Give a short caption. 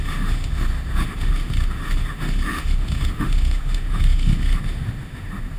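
Wind rumble on the microphone and bicycle tyre noise as a road bike rolls across a steel truss bridge, partly on its open steel-grate deck.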